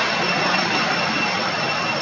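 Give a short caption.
Steady outdoor background noise, an even rushing hiss with a continuous high-pitched whine running through it.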